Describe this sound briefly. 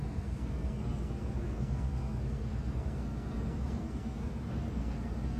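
Steady engine drone and road noise inside a moving vehicle.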